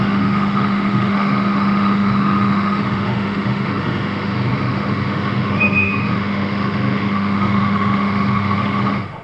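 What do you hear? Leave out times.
Daewoo DWD-FT1013 front-loading washing machine running in its service test mode with the door open.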